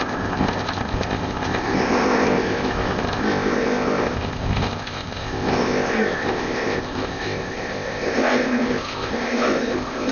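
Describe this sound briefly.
Arrma Mojave 6S RC truck's brushless electric motor whining and drivetrain running as it drives over dirt and gravel, the pitch rising and falling with throttle, over tyre noise.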